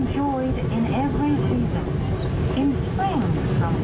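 A recorded English-language guidance announcement playing over the cabin loudspeaker of the Komagatake Ropeway aerial tramway. Under it runs the steady low rumble of the cabin travelling down the line.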